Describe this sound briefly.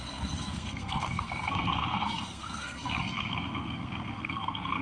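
Radio-controlled hydraulic track loader, a scale CAT 973D, working a rock pile: a steady engine drone with a higher whine that comes and goes.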